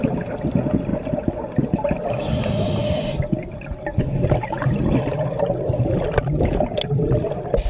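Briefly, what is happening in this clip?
Underwater sound of scuba divers breathing.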